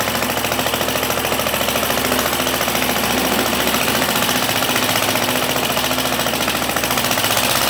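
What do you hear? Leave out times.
Suffolk Colt lawnmower's small single-cylinder petrol engine running steadily with a fast, even beat, running really nice after its restoration.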